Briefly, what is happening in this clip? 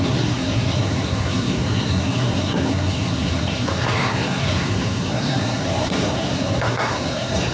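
Aluminium pot of water boiling on a gas stove with pempek dough pieces cooking in it, a steady bubbling hiss. A few sharp clicks and knocks break through it.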